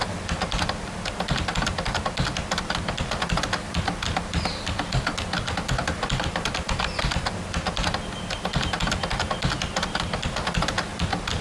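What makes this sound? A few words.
keyboard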